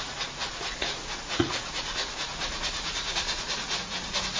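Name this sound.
paintbrush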